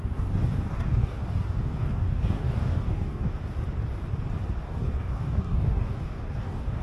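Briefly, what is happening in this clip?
Wind buffeting the microphone of a camera riding along on a moving bicycle.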